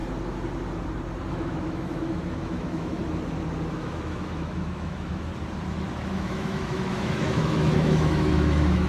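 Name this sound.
vehicle engine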